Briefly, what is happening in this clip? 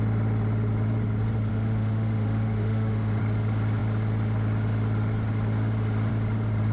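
John Deere 3140 tractor's six-cylinder diesel engine running steadily under load while driving on the road with a loaded trailer, heard close from the bonnet, over a steady hiss of tyre and road noise.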